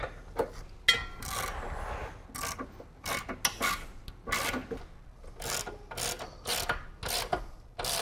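Hand socket ratchet being worked in short strokes, its pawl rasping and clicking about twice a second, as the front gas-tank mounting bolts are tightened down.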